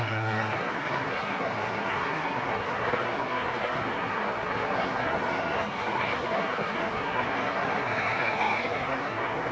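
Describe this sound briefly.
Steady outdoor background noise with three animal calls, each falling in pitch.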